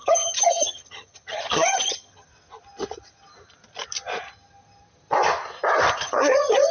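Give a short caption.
Rottweiler barking and whining in several separate bursts with quiet gaps between.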